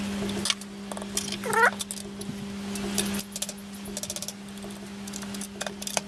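Small metal clicks and taps as a screwdriver and a small spanner tighten the screws of a switch bracket on a faceting machine, with a short rising squeak about one and a half seconds in. A steady low hum runs underneath and weakens about halfway through.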